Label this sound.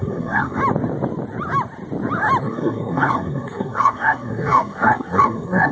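gull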